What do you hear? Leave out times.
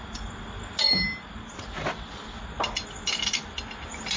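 Scattered metallic clinks and clanks of steel parts and tools being handled.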